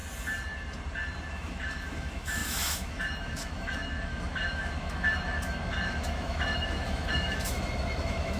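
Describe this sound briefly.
Diesel freight locomotives passing close by, their engines a steady low rumble that grows louder as they draw near.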